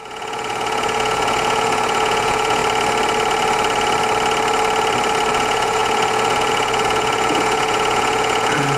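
Super 8 film projector running: a steady mechanical whir that fades in over the first second and holds at an even level.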